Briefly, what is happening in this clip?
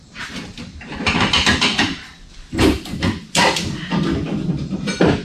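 Hand tools undoing the rear leaf-spring shackle bolts of a one-ton Chevy van: several bursts of rapid metallic clicking and clanking.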